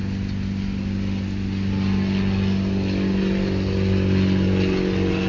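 Steady machine drone from a running motor: a low hum with evenly spaced overtones, growing slightly louder about one and a half seconds in.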